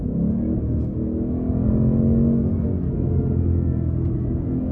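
Ford Mustang GT's 5.0-litre V8 exhaust under way, heard close to the tailpipe: the revs rise over the first two seconds or so, then ease back a little and hold steady.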